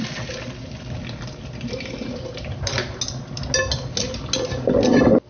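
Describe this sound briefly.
Hot noodle water and cha-soba noodles pouring from a pot into a plastic colander in a stainless steel sink, with a steady rush of water draining.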